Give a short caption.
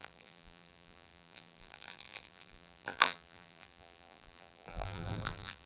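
Foil wrapper of a Pokémon trading card booster pack crinkling and tearing as it is opened by hand.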